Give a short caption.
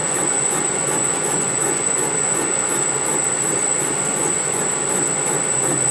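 Metal lathe running with a model engine crankshaft spinning off-centre in a jig while a narrow lathe tool turns the crankpin. A steady machine noise with a constant high-pitched whine and a fast, regular ticking over it.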